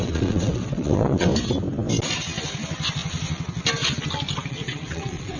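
Long metal ladle stirring thick aloo dum gravy in a large aluminium pot, with a few sharp clinks of the ladle on the pot's rim. Underneath runs a steady low rumble of a nearby engine and street traffic.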